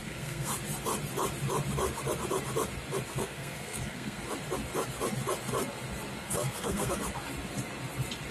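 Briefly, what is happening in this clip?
Ballpoint pen sketching on paper.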